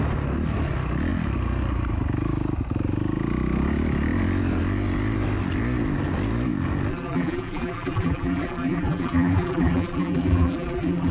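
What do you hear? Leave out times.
Dirt bike engine running hard, its pitch rising and falling with the throttle. Knocks and rattles come from the bike going over rough trail.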